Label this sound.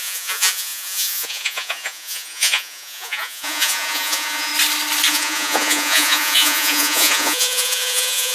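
angle grinder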